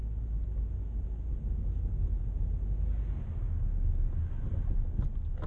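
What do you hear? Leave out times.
Car cabin noise while driving, heard from inside the car: a steady low rumble of engine and tyres on the road.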